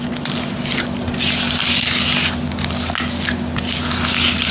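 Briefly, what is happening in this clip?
Egg being beaten into creamed butter and sugar in a glass bowl.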